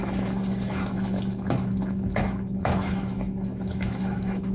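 A plastic spatula stirring a thick, simmering coconut-milk curry in a pan, with wet, bubbly liquid sounds. Three sharp taps, most likely the spatula knocking the pan, come close together a little under two to three seconds in, over a steady low hum.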